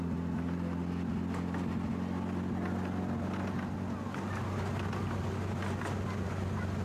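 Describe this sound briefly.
Ride aboard a 10.25-inch gauge miniature railway train: the locomotive's engine runs with a steady low hum.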